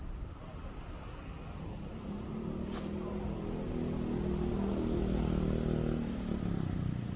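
A motor vehicle's engine running close by, its hum building over a few seconds and then stopping abruptly near the end, over steady street noise. A single sharp click about three seconds in.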